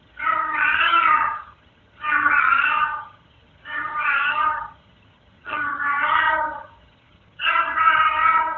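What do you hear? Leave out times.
Domestic cat meowing over and over.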